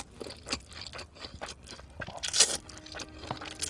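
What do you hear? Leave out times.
Close-miked eating of a mouthful of spicy instant noodles.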